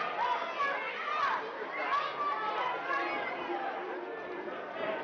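Wrestling crowd's voices, with many people chattering and calling out at once and no single voice standing out.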